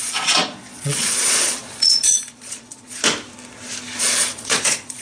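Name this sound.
power tool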